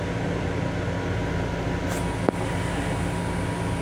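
Steady hum and rumble inside the restroom of a Long Island Rail Road M7 electric railcar, with a faint steady tone above it. A single sharp click comes about two and a half seconds in.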